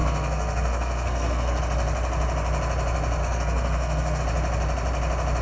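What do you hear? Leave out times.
A 16mm film projector running: a steady whirring with a strong low hum that never changes or stops.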